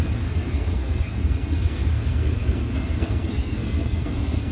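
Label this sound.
freight train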